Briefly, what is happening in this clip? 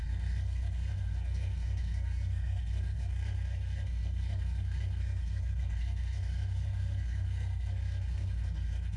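1964 Pontiac GTO's 389 V8 idling steadily as it warms up after a cold start, a low, even exhaust sound with no revving.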